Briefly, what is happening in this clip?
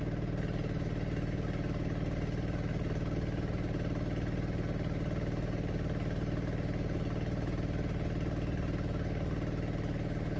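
Engine of a wooden kelotok ferry boat running steadily during a river crossing.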